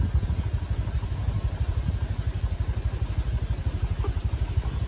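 Diesel engine of a sugarcane-laden truck running at low speed as it crawls along a dirt track, a steady, rapid low chugging.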